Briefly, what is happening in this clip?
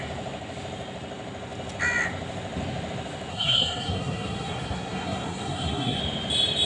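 A crow cawing in the background.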